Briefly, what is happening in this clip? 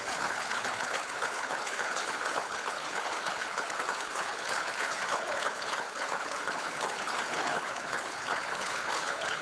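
Audience applauding steadily throughout.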